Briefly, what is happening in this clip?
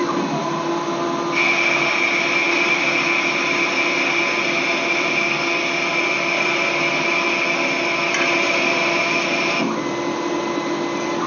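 Emcoturn 120 CNC lathe running: after a steady electrical whine.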